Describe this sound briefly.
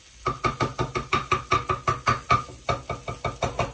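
Cauliflower rice and mushrooms sizzling in a frying pan while a utensil stirs and scrapes through them, knocking on the pan now and then.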